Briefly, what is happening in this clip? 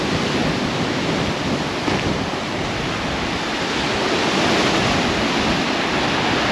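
Sea surf breaking on a rocky shore, with wind buffeting the microphone; the noise swells and eases slowly with no distinct events.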